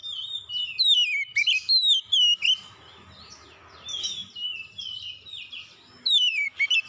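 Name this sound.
magpie-robin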